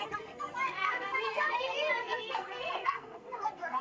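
A crowd of young children shouting and chattering all at once, many high voices overlapping, with a brief dip in loudness a little after three seconds.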